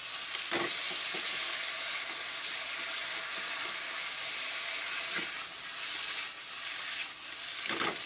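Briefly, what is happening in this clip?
Strips of pork sizzling steadily in sauce in a nonstick wok while being stirred with chopsticks, with sharp taps now and then as the chopsticks knock the pan.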